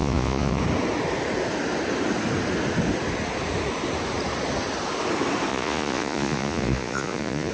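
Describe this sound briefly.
Pacific Ocean surf breaking and washing up the beach as a steady rush, with gusts of wind buffeting the microphone in low rumbles now and then.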